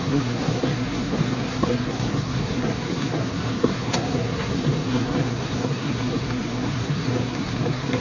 East Austin, Austin, TX, USA - Woodshop Laundry
Recorded with a pair of DPA 4060s and a Marantz PMD661.